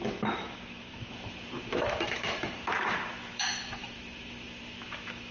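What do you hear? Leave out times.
Utensils clinking and scraping against glass and metal bowls and a plastic meal-prep container as food is spooned out, in irregular short clatters.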